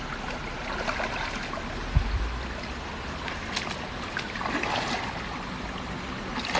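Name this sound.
stream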